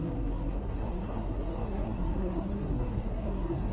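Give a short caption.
MAN 4x4 truck's diesel engine running steadily on the road, with constant road and tyre noise and an engine note that shifts a few times.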